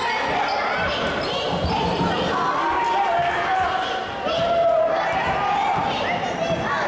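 Basketball bouncing on a gym floor as players dribble and run the play, with players and spectators shouting, all echoing in a large hall.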